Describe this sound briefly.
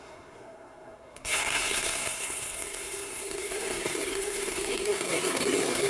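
Stick-welding arc of an E6010 electrode running a root pass on steel pipe: a steady dense crackle.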